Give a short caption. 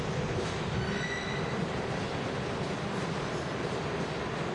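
New York City subway train running along the platform.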